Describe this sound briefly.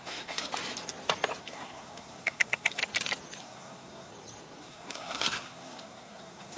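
Short hissing spritzes from a hand-pump spray bottle misting water, mixed with clicks of stones being picked up and set down.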